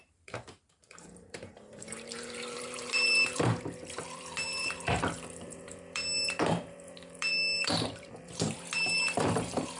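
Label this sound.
toy sink pump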